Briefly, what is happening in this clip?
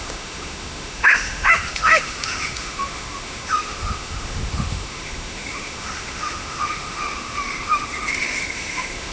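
Hunting dogs giving tongue at a distance: a long run of short yelping barks in irregular clusters.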